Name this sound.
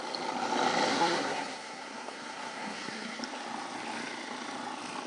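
food processor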